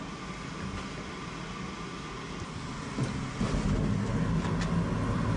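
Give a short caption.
Amana gas furnace firing.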